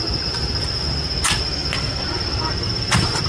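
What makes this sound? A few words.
machete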